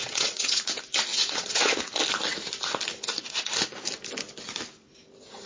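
Foil trading-card pack crinkling as it is torn open by hand, then the cards inside being shuffled. The crackling is dense for about five seconds, then drops to a few light ticks.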